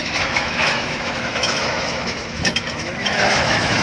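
Sharp metallic clicks and clinks of hands and tools working on metal fittings around an excavator's auto idle sensor, a few scattered clicks with a close pair about two-thirds of the way through, over a steady mechanical hum.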